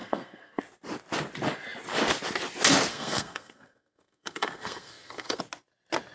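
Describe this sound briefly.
Cordless drill-driver run in several short whirring bursts, backing out a stuck screw from a Shark vacuum's plastic housing, with knocks and clicks of handling between bursts.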